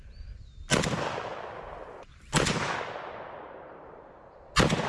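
Romanian SAR-2 AK-74 rifle firing 5.45x39 rounds: three single shots about two seconds apart, each followed by a long echo fading out.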